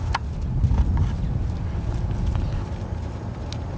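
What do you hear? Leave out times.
Hoofbeats of a Quarter Horse mare loping on soft arena dirt, with scattered sharp clicks among them.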